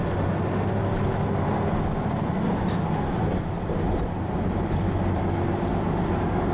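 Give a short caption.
Cabin sound of a Hino PA-KR234J1 diesel city bus under way: a steady low engine drone with road noise, the engine note rising in places as it pulls away, and light rattles and clicks from the body.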